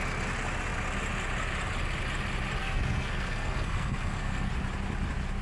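Heavy truck engine idling steadily, with a few brief low thumps about two and a half and three and a half seconds in.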